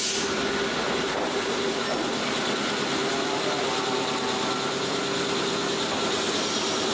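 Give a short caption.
Ichibata Electric Railway 3000-series (ex-Nankai 21000) electric trains standing at a platform during coupling.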